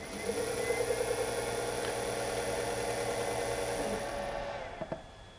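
Electric motor run in jog mode by a variable frequency drive. It spins up as the jog input is made, runs steadily for about four seconds with a high whine from the drive, then winds down and stops.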